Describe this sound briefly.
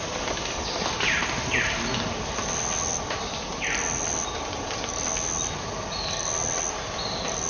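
Tropical rainforest insects drone steadily at a high pitch.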